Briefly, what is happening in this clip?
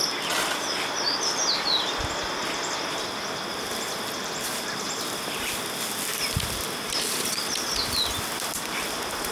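A steady insect chorus.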